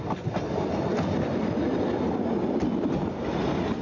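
Metre-gauge diesel railcar running past close by, pushing a flat wagon loaded with rails. A steady rumble of engine and wheels, with scattered clicks from the wheels over the track.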